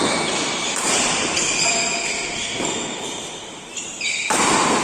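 Badminton rackets striking a shuttlecock in a rally, three sharp hits: one at the start, one a second later and one about four and a half seconds in, each echoing in a large hall.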